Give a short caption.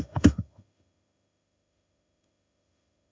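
Computer keyboard typing.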